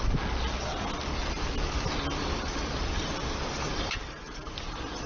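Riding noise from a bicycle on the move: a steady rushing rumble, with a few sharp clicks, the loudest about four seconds in.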